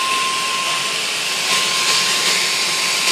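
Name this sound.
gas burner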